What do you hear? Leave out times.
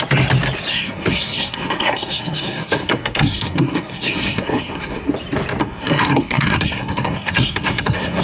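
Plastic dashboard trim panel on a Jaguar XF being pried and pulled outwards by hand: irregular clicks, creaks and scraping of plastic. The panel is still held by a screw that was not fully removed.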